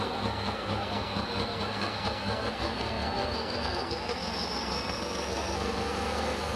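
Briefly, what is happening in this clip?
Turbocharged 466-cubic-inch diesel engine of a Hot Farm class pulling tractor running hard under load while pulling the weight-transfer sled.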